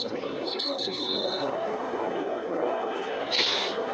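Outdoor lacrosse-field ambience: a steady murmur of spectators with distant calls from players and the crowd. About a second in, a referee's whistle blows once, briefly and high, for the faceoff.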